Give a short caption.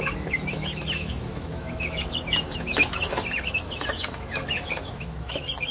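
A flock of young growing chickens peeping and chirping without pause while they feed, with scattered sharp clicks of beaks pecking at the metal feed dish.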